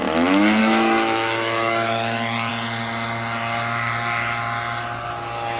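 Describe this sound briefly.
Radio-controlled EF Extra 300's 50cc gas engine and propeller buzzing in flight.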